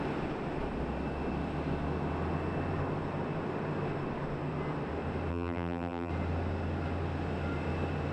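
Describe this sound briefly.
Rolls-Royce Trent 1000 jet engines of a taxiing Boeing 787: a steady rushing noise with faint whine tones.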